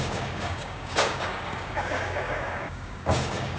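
Tennis balls struck by rackets, three sharp pops, each echoing in a large indoor tennis dome.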